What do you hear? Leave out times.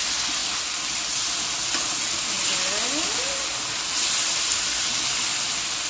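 Diced marinated chicken sizzling steadily in oil in a skillet, stirred and turned with a slotted spatula that taps and scrapes lightly against the pan.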